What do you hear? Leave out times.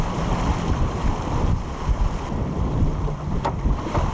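Wind buffeting the microphone and water rushing and splashing along the hull of a heeled sailboat under sail, in uneven gusts.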